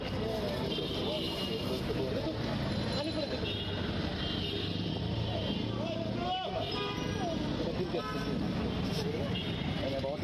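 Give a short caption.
Busy market street noise: people talking in the background, vehicle engines running and horns tooting, with a few sharp knocks along the way.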